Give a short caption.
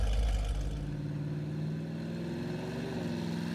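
2013 Chevrolet Camaro ZL1's supercharged 6.2-litre V8 heard through its exhaust in several clips. It accelerates hard with rising pitch, heard from inside the cabin.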